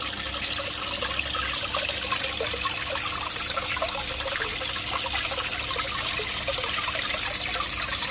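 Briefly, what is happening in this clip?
Water running and trickling steadily into a garden goldfish pond, with a faint steady hum underneath.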